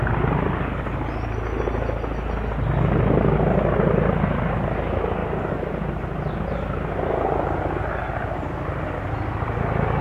Soundscapes > Other
A recording of an Helicopter circling above when I was at an RSPB site.
birds, gentle, helicopter, outdoors, wind